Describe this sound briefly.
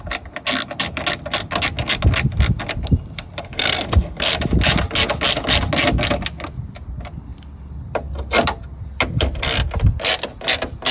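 Small hand ratchet with an 8 mm socket clicking in several quick runs, with short pauses between, as it tightens the screws holding a plastic front grille. A couple of dull knocks are heard along the way.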